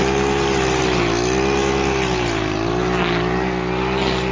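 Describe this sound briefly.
Gas string trimmer cutting dry grass.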